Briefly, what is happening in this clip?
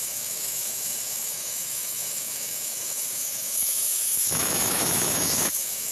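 Milling machine end mill cutting a part held in a 3D-printed fixture, over a steady high hiss.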